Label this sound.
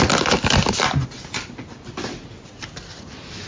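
card pack wrapper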